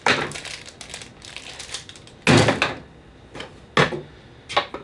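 Clear plastic packaging crinkling and rustling in several short bursts as it is pulled off by hand, the loudest about halfway through.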